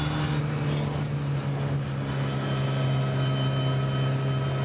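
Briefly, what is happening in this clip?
Vehicle engine heard from inside the cabin while driving.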